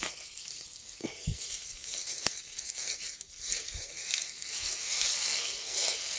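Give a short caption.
Tall grass rustling and swishing as someone pushes through it on foot, with scattered crackles of dry stalks.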